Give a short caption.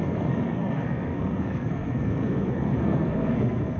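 Steady low rumble of a formation of display jets flying at a distance.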